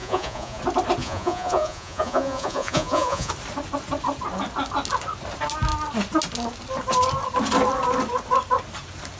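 Hens clucking, a run of short calls that stops about eight and a half seconds in.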